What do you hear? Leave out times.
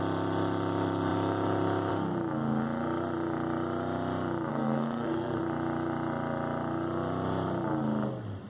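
Chevy pickup's engine revving hard while the truck sits stuck in deep mud on a tow strap.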